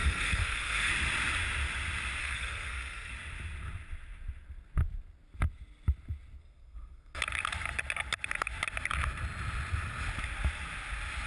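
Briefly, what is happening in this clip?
Wind rushing over a helmet camera's microphone during parachute canopy flight and landing.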